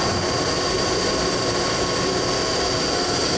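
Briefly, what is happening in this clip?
Milltronics RH19 CNC vertical machining center running: a steady mechanical drone with a high-pitched whine.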